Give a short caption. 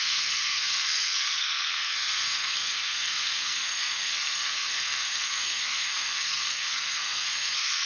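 Angle grinder with a flap disc grinding the weld bead off a welded corner of a 1.5 mm 304 stainless steel tabletop.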